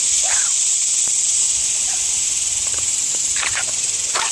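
Steady high-pitched chorus of insects, with a few faint short sounds about half a second in and again near the end.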